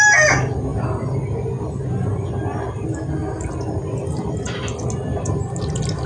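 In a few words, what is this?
pouring water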